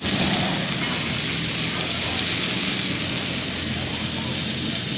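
Meat sizzling on a griddle over a gas camp burner: a steady frying hiss that cuts in abruptly just after the start.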